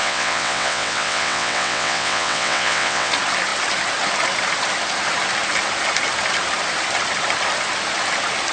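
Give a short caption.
Heavy rain falling steadily through spruce trees, a dense, even hiss.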